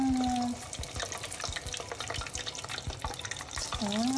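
Banana fritters deep-frying in hot oil, crackling and popping throughout. A voice holds a long, steady note twice, once at the start and again about three and a half seconds in, louder than the frying.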